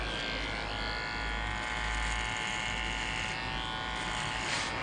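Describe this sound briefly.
Electric nose and ear hair trimmer running with a continuous buzz, its tone shifting slightly now and then, with a few short clicks.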